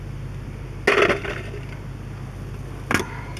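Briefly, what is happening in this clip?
Metal clanks and clatter as the oil pan is worked free and lowered from under a 1200 David Brown tractor's engine.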